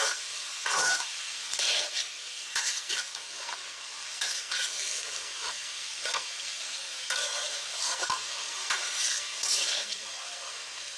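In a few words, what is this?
stir-frying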